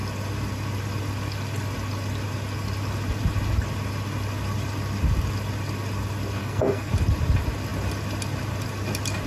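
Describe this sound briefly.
Siemens front-loading washing machine filling with water and tumbling wet laundry in the drum: irregular splashes and knocks.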